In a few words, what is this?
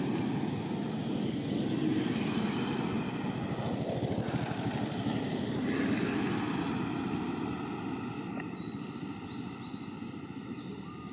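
outdoor ambience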